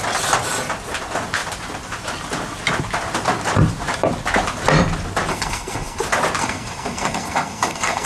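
Rusty cast-iron drill press vise being handled on a wooden surface: light metal clicks and taps, then a few sharp knocks in the middle as it is tipped over and set back down, the loudest about four and a half seconds in.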